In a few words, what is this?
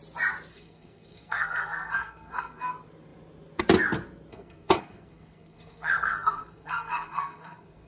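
animal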